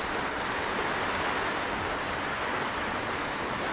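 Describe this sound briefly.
Steady heavy rain, with low rumbles of thunder.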